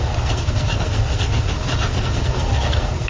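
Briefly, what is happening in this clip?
TWSBI ECO fountain pen nib scratching faintly across Clairefontaine paper as cursive is written, in short runs of strokes, over a steady low hum.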